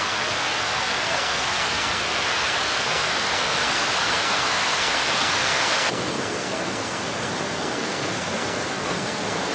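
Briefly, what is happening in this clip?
Shallow rocky stream rushing over boulders and small cascades, a steady hiss of running water.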